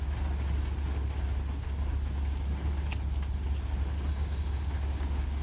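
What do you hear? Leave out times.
Steady low rumble inside a car cabin, from the car's engine running.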